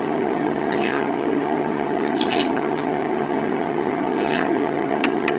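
Green-cheeked conure giving a few short chirps that fall in pitch, followed by three quick clicks near the end, over a steady background hum.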